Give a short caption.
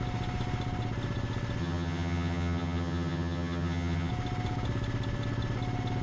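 Railway level-crossing warning alarm sounding a steady two-tone signal.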